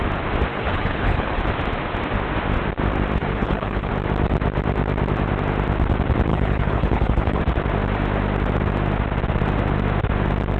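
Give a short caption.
Racing quadcopter's motors and propellers buzzing steadily, heard over the analog FPV video link.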